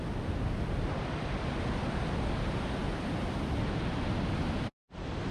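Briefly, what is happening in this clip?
Steady rush of a rocky stream's rapids and white water.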